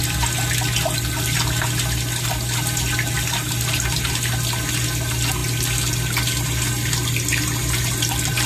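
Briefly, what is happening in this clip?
Steady running water, an even rush with fine trickling and splashing.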